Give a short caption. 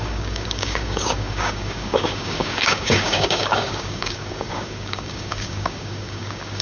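A Kai Ken dog rolling and wriggling on a wooden floor.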